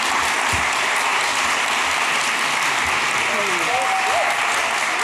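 Audience applauding steadily, with a voice or two rising over the clapping in the second half; the applause fades out at the very end.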